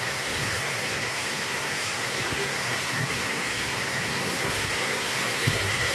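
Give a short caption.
Heavy downpour: rain pouring down steadily in a dense, even hiss.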